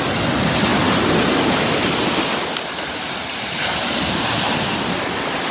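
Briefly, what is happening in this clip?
Surf breaking on the shore and washing up the sand around a fallen dead tree.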